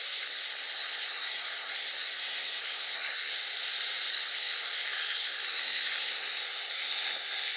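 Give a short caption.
Violent hailstorm: heavy rain and hail pelting pavement and surfaces in a dense, steady hiss.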